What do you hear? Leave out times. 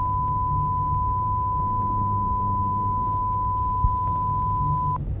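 Steady 1 kHz broadcast test tone, the kind played with colour bars.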